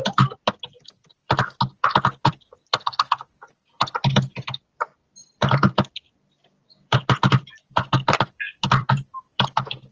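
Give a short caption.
Typing on a computer keyboard: bursts of quick keystrokes with short pauses between them, typing out a chat message.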